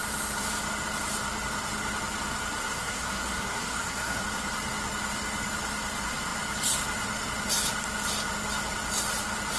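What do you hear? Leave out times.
Mercedes-Benz M272 V6 engine idling, heard from underneath near the belt drive.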